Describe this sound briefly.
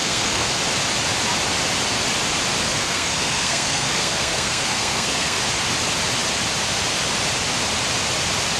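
Steady rush of water pouring over the cascades of a waterfall.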